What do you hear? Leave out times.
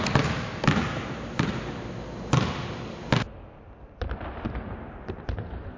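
Basketball dribbled on a hardwood gym floor: sharp, irregularly spaced bounces that ring in the hall.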